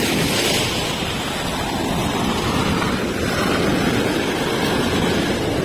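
Sea surf breaking and washing up the sand at the shoreline: a steady rush of water, a little louder in the first second, with wind on the microphone.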